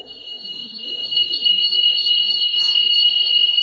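A steady, high-pitched ringing tone with two pitches together, swelling over the first second or so and then holding.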